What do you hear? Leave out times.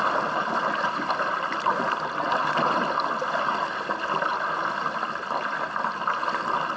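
Steady rush and splash of water along a canoe polo kayak's hull and from its paddle blades as it is paddled along.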